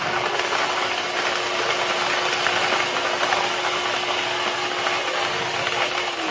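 Air-mix lottery ball machine running: its blower hums steadily while the numbered balls clatter against the clear chambers. Just before the end the blower winds down, its hum falling in pitch.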